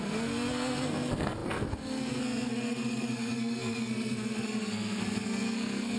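TBS Discovery quadcopter's electric motors and propellers whining steadily while it hovers low, the pitch dipping and rising as the throttle changes. A brief rush of noise about a second in.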